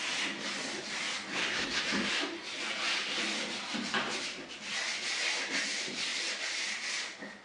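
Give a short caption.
Fine-grit sandpaper rubbed by hand over the stained and polyurethaned finish of a fiberglass door.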